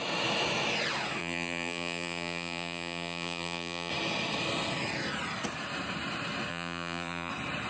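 Handheld gas torch lit and burning with a steady hissing flame, heating a copper pipe joint for soldering.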